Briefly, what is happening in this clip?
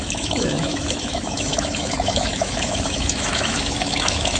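Water running steadily into a stone fountain basin, an even pouring and trickling.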